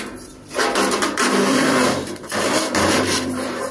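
Protective plastic film being peeled off a polished stainless-steel fireplace panel: an uneven rasping rustle in pulls, with a brief gap about half a second in.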